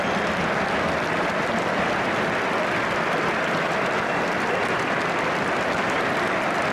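Large stadium crowd applauding steadily, a dense patter of many hands clapping.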